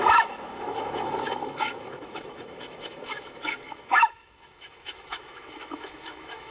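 A dog panting in quick, short breaths as it runs, with two louder sharp sounds: one about a third of a second in and one just after four seconds.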